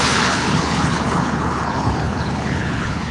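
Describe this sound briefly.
Outdoor storm ambience: a steady low rumble.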